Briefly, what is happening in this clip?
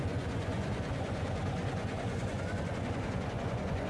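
Ursus tractor's single-cylinder two-stroke hot-bulb engine running, a loud, rapid, even train of exhaust beats.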